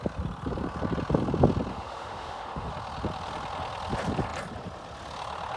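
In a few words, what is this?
tractor engine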